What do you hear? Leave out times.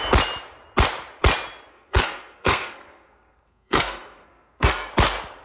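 A Kel-Tec CP33 .22 LR pistol firing Winchester M22 40-grain high-velocity rounds: about nineteen sharp shots at an uneven pace, some in quick pairs, with short pauses between. The string ends with what the shooter calls an out-of-battery discharge, and the firing stops after it.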